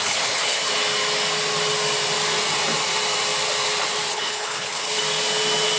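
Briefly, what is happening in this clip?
A 1998 Numatic WV370 wet-and-dry vacuum cleaner runs steadily while vacuuming a hard floor: a loud, even rush of suction air over a steady motor whine.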